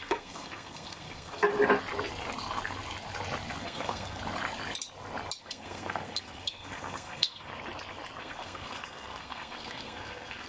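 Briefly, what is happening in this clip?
Tom yam broth with a fish head bubbling at a simmer in a metal wok.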